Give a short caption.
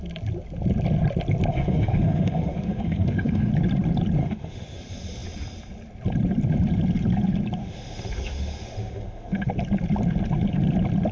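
Scuba diver breathing through a regulator, heard underwater through a camera housing: a short hiss on each inhale.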